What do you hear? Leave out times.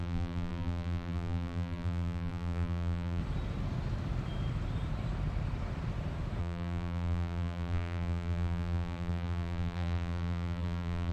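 Tracked excavator's diesel engine running steadily with a low rumble while the machine works.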